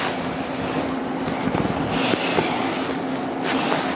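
Chalk scraping on a blackboard as lines are drawn, a few short strokes over a steady hiss of room noise with a low hum.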